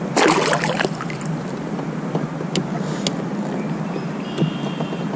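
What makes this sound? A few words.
fish splashing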